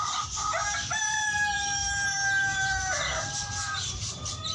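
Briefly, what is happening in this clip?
Caged birds calling.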